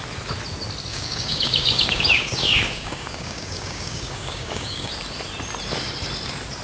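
A songbird singing: a rapid trill about two seconds in that ends in a quick falling note, the loudest sound here, then fainter high trills, over a low steady rumble.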